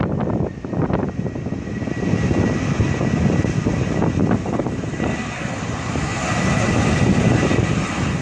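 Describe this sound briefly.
Boeing 737-800 jet engines running loudly as the airliner rolls along the runway.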